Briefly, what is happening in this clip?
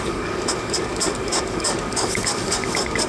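Craft knife blade cutting screentone on a manga page.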